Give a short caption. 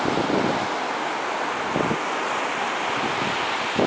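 Ocean surf washing onto the beach in a steady roar, with wind gusting across the microphone.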